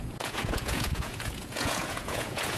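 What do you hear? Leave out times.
Dry, dead oil palm fronds and frond bases being pulled apart and broken by hand: irregular crackles, snaps and rustling, with a few louder cracks.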